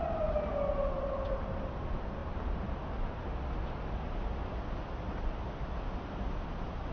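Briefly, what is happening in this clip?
A siren in a slow wail.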